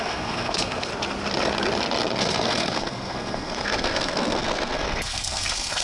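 Outdoor rumble with the rattle of suitcase wheels rolling over pavement. About four and a half seconds in it gives way to the splash and trickle of a fountain.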